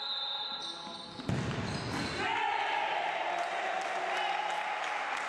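A futsal ball struck hard on an indoor wooden court, a single sharp thud about one and a half seconds in, followed by a long, slowly falling shout and cheering in the hall as the goal goes in.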